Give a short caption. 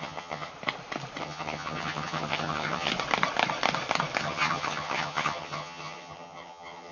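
Swans taking off from water.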